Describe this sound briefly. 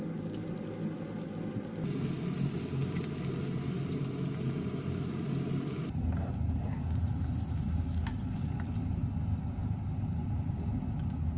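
Eggs and ham frying in a pan on a gas stove: a continuous sizzle over a low rumble.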